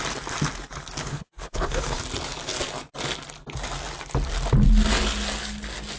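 Plastic poly mailer bag crinkling and rustling as it is pulled off a cardboard box, in stretches with a couple of brief pauses. A single loud thump comes about five seconds in.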